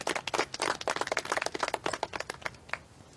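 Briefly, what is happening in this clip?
A small crowd clapping in applause, with separate hand claps easy to pick out.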